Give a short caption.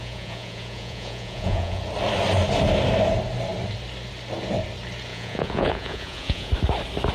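Bacon frying in a pan over a steady low hum.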